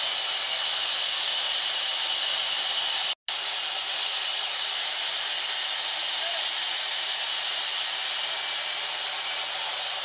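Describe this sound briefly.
Sawmill band saw running and cutting lengthwise through a large log: a loud, steady hiss and whine.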